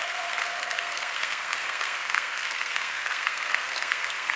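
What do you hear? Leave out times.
Audience applauding in an even, unbroken wash of clapping, with a few faint voices rising over it.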